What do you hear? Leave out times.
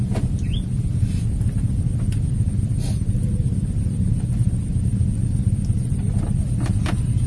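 A small bird gives a quick run of four short rising chirps.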